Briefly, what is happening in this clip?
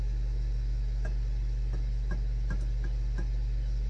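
Steady low hum of a running kitchen appliance.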